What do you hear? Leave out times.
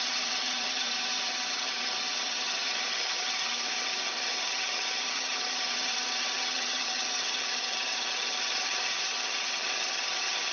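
Phlatprinter CNC mill's spindle running steadily while its small bit cuts through a fibreglass sheet: several constant tones over an even hiss, with no breaks.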